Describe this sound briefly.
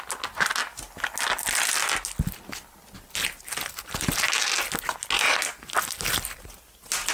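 Homemade slime with glass gems mixed in, squeezed and kneaded by hand. Scattered sharp pops come first.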